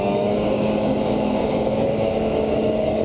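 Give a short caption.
Polaris 550 snowmobile's two-stroke twin engine running under way at a steady cruising speed.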